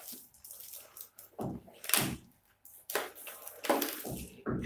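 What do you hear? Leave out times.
Cardboard box and plastic-wrapped aquarium filter parts being handled and pulled out: irregular rustling and scraping with a few short knocks.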